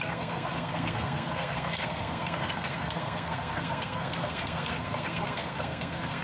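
Chicken afritada simmering in tomato sauce in a wok, with scattered small crackles and bubbling and the occasional click of a spatula stirring, over the steady low hum of a range hood fan.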